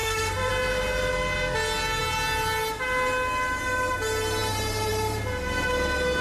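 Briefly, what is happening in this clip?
Two-tone sirens on fire-service vehicles sounding the European "pin-pon".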